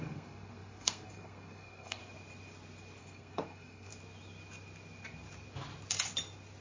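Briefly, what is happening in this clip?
Kitchen scissors snipping the head, legs and tail off raw whole king prawns, with shell bits and prawns set down on a china plate.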